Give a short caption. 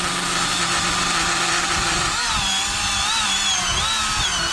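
Cordless battery-powered chainsaw running with a steady electric whine as it cuts through a fallen tree trunk.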